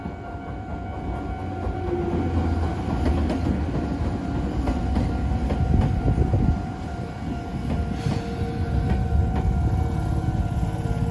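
Chichibu Railway electric train passing through a level crossing close by: a heavy rumble that builds to its loudest about five and a half seconds in, with wheels clicking over rail joints. The crossing alarm keeps sounding a steady tone throughout.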